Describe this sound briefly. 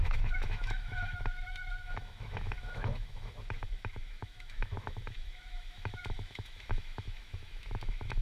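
Downhill mountain bike ridden fast over a dirt singletrack, heard from a helmet-mounted action camera: wind rumbling on the microphone and constant clatter and rattling from the bike over the rough ground.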